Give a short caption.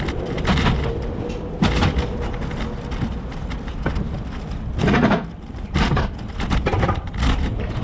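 Wind rumbling on a camera microphone while cycling, with frequent rattles and knocks from the bicycle going over the path.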